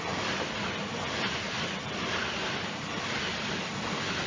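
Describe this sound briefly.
German ICE high-speed train passing close by at speed: a loud, steady rush of wheel and air noise with a regular pulsing as the carriages go by.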